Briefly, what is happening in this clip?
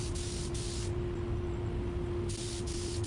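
Air spray gun hissing as paint is sprayed in passes.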